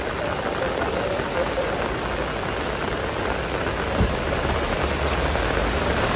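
Heavy rain pouring onto a flooded paved road: a loud, steady hiss of drops splashing on standing water. A brief thump comes a little past the middle, and a low rumble joins in near the end.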